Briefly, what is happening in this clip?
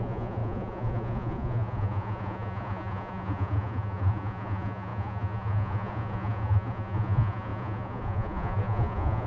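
Car driving at speed: a steady low engine drone under road and tyre noise.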